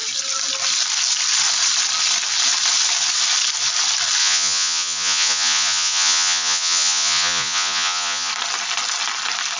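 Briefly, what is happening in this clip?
Hot oil sizzling steadily in a kadai as tomatoes and ginger–green chilli paste fry, with a metal spatula stirring through them.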